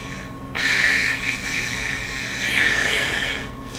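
A man's long, soft breath out, a hissing exhale against hands held to his mouth. It starts about a second in and fades out near the end.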